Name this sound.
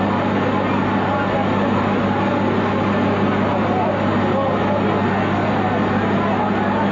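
fire truck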